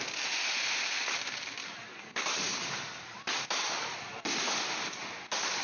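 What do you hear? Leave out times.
Aerial fireworks shells bursting overhead.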